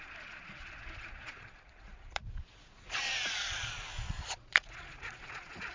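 A cast with a fishing reel: a click, then about a second and a half of line whirring off the spool, falling in pitch as it slows, ended by a sharp click.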